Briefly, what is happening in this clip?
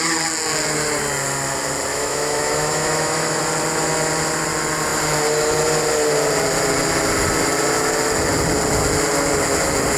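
Yuneec Q500 quadcopter fitted with float pontoons: its four motors and propellers start abruptly and run at flying speed, the pitch of the propeller hum drifting up and down without settling as the motors change speed in flight.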